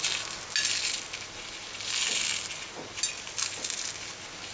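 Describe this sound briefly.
Skin being peeled by hand off dried salted codfish, held in a paper towel: dry crackling and rustling in irregular bursts.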